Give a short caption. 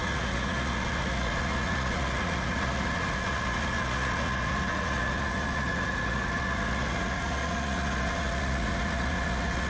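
Compact tractor engine running steadily, heard from the operator's seat.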